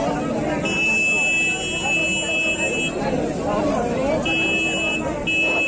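A horn-like tone sounding in three blasts over crowd chatter: a long blast about a second in, then two short ones near the end.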